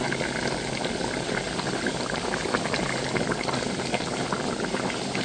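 Chicken and potato curry bubbling at a simmer in a large metal pot: a dense, steady run of small pops and blips, with a steady low hum underneath.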